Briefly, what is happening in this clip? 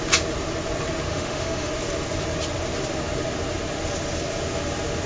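Steady mechanical drone of food-trailer kitchen equipment.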